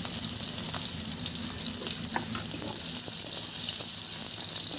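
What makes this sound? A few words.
frying onions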